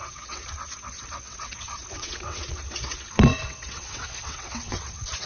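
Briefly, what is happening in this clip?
Two boxer dogs panting as they walk, over a steady high-pitched whine in the background.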